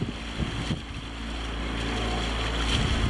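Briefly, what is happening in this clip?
A small boat's engine running steadily, with a low hum, under wind buffeting the microphone; the sound shifts a few times.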